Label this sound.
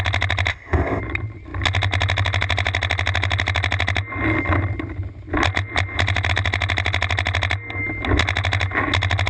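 paintball marker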